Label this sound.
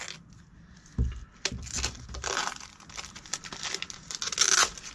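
plastic wrapper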